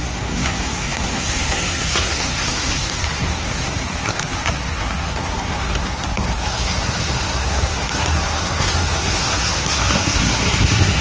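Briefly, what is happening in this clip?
Heavy rain falling, with many separate drops ticking over a steady low rumble.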